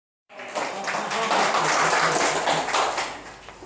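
A small group clapping with voices mixed in. It starts about half a second in and fades out near the end.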